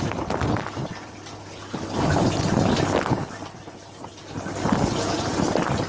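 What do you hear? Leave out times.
Electrolux dishwasher's wash pump humming, with water spraying and splashing over the racks and dishes, heard from inside the tub.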